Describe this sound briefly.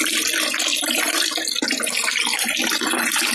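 Small waterfall, a thin stream of water pouring into a pool and splashing steadily on its surface.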